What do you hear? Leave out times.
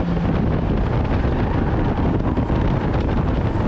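Stock car's engine running hard around an oval, heard from inside the stripped cabin and largely buried under heavy wind buffeting on the microphone.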